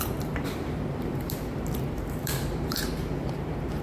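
Raw carrot sticks being bitten and chewed, a handful of sharp, irregular crunches over a low steady hum.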